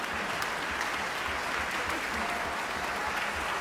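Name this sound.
audience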